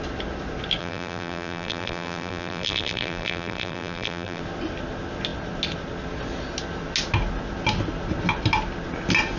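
Metal-on-metal clicks and light knocks from 2005 Suzuki RM-Z250 transmission gears and shafts being handled and set into the aluminium crankcase half. A few faint clicks come first, then a quicker run of sharper clinks in the last few seconds.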